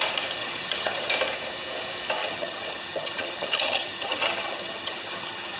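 Scattered light metallic clicks and ticks from a hand tool working the carburetor mounting bolts on a small engine, with a louder short clatter just before four seconds in.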